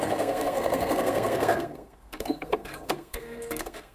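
Janome electric sewing machine running a zigzag stitch at a steady speed, its needle ticking rapidly, then stopping just under two seconds in. A few sharp clicks and knocks follow as the machine and fabric are handled.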